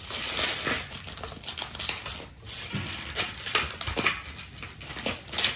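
Plastic packaging crinkling and rustling in irregular crackles as the protective plastic end covers are worked off a soundbar.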